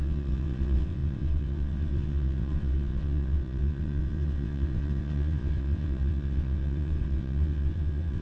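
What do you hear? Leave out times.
Boeing 737-700's CFM56-7B turbofans at takeoff thrust, heard from inside the cabin during the takeoff roll and lift-off.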